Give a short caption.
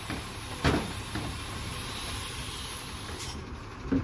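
Side-loading recycling truck running at the kerb: a long hiss of air with several clunks and knocks as the bin is worked.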